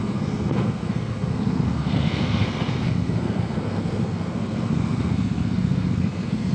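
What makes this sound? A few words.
wind turbine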